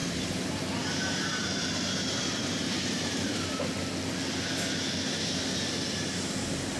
Soundscapes > Urban
Loud India (Baby don't cry)
bells, Hindu, Hinduism, Temple, Yoga